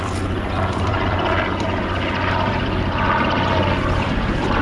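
Bass boat's outboard motor running steadily with a low, even hum.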